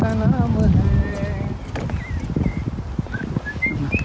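Footsteps knocking on a wooden boardwalk, with a voice in the first second or so and short bird chirps in the second half.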